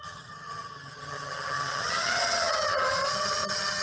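Eachine Wizard X220 racing quadcopter's brushless motors and propellers whining in flight. The whine grows louder as the quad comes in close overhead, and its pitch wavers up and down with the throttle.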